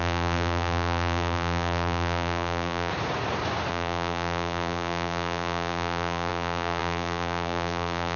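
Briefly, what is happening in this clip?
Steady rain falling on garden plants and hard wet surfaces, an even hiss that does not let up.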